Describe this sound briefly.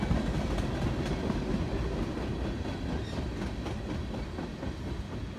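Freight train of tank cars rolling past at steady speed: a continuous rumble of steel wheels on rail with a run of clicks as the wheels cross rail joints, swelling and easing slightly as the cars go by.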